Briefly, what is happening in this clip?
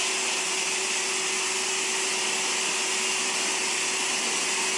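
Pet grooming blower dryer running steadily, a constant rush of air with a steady hum through it.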